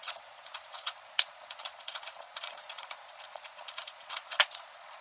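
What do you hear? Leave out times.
A 10 mm wrench tightening the nut on a car battery's negative terminal clamp: a string of small, irregular clicks.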